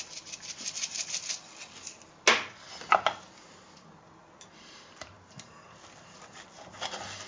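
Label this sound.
spice shaker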